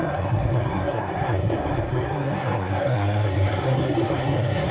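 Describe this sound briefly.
Škoda 130 LR rally car's rear-mounted four-cylinder engine driven hard, its note rising and falling as the driver accelerates, lifts and changes gear.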